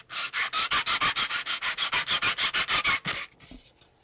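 Plastic model-kit wall part being sanded flat by hand, rubbed quickly back and forth on a sheet of sandpaper at about six strokes a second. The sanding stops about three and a half seconds in, and a sharp click follows near the end.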